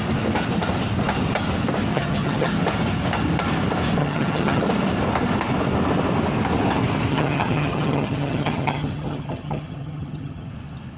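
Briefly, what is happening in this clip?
Passenger train coaches passing close at speed, wheels clattering over the rail joints in a steady loud rush.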